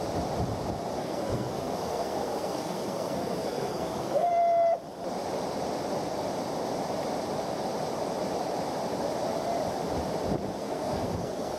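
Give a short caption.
Steady roar of a creek waterfall pouring over a steep drop.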